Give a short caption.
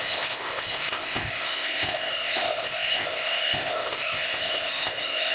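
Electric hand mixer running steadily, its motor whine holding a steady pitch over the rough churning of its beaters as they whip margarine and icing sugar into buttercream.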